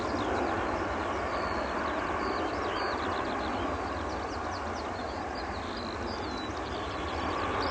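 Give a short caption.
Boeing 757-300's jet engines at take-off thrust.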